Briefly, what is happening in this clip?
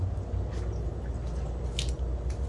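A cat licking a lickable squeeze-tube cat treat: scattered small wet smacking clicks over a steady low rumble.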